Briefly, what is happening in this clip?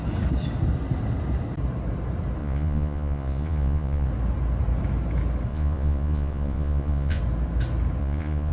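A train running on rails, heard from inside: a steady rumble with occasional clicks.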